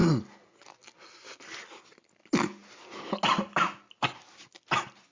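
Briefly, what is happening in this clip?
Close-miked eating of jjajangmyeon noodles.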